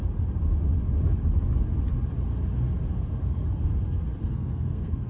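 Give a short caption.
Car driving on city streets, heard from inside the cabin as a steady low engine and road rumble.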